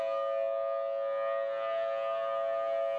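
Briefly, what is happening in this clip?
Federal Signal Thunderbolt 1003 outdoor warning siren sounding a steady alert signal: a loud, unwavering chord of several tones held throughout, its rotating horn turning during the test.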